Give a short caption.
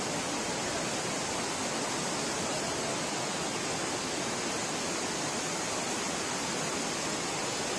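Floodwater pouring and churning through a building.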